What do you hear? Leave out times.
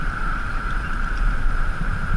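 Wind buffeting a body-mounted camera's microphone, a rumble that swells and fades, over a steady high hiss.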